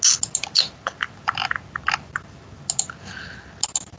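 Computer mouse clicking: a run of quick, irregular clicks, bunched in the first second and again near the end.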